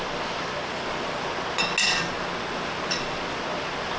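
Steel T-handle chuck key clinking against a four-jaw lathe chuck while the jaws are adjusted to centre a part: one sharp metallic clink with a brief ring about two seconds in, and lighter clicks about a second later and near the end, over a steady shop hiss.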